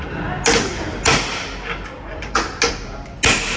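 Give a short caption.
A hammer striking a steel chisel to drive out an old, seized bearing from the eye of a truck suspension arm held in a bench vise. Six sharp metallic blows at uneven intervals, each with a short ring.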